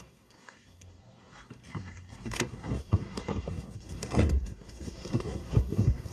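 Rubber floor mats being handled and dropped into a car's footwells: a run of soft, irregular thumps and scuffs that starts about one and a half seconds in, loudest a little past the middle and again near the end, mixed with footsteps on pavement.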